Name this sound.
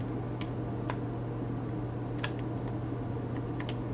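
computer clicks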